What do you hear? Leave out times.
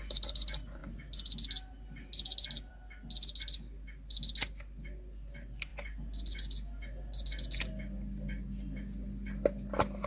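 Wehrle travel alarm clock's alarm beeping.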